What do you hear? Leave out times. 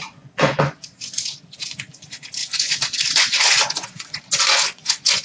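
A hockey card pack being torn open and its cards handled: the wrapper tearing and crinkling, and cards rubbing and sliding against each other, in bursts of short rasps and rustles.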